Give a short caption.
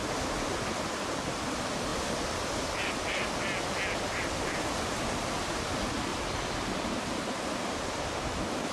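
Baltic Sea surf washing steadily onto a wide sandy beach, with wind gusting on the microphone now and then.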